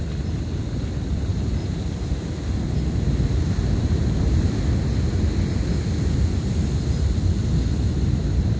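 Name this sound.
wind and water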